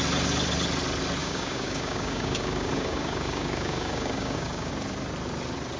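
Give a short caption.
Hino Ranger truck's diesel engine idling steadily.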